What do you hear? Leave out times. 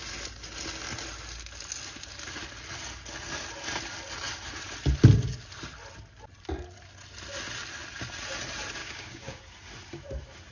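Bubble wrap crinkling and rustling as it is handled and pulled off a wire basket.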